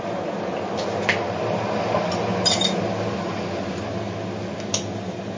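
A thin metal utensil clinking against a small drinking glass: about six light clicks, the loudest about two and a half seconds in with a brief glassy ring, over a steady low hum.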